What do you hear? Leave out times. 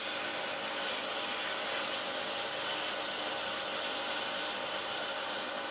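240-grit sandpaper held against a wooden yoyo spinning on a Record Power lathe.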